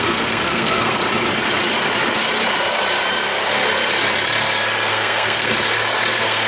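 Reciprocating saw running steadily, its blade cutting through a car's exhaust pipe just ahead of the catalytic converter.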